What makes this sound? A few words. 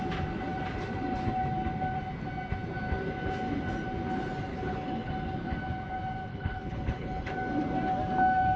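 train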